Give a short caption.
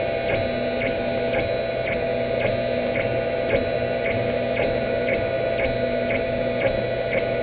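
3D printer running.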